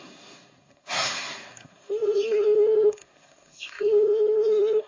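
A short rushing whoosh about a second in, then a phone's outgoing-call ringing tone: two long steady beeps, each about a second long, with about a second's pause between them.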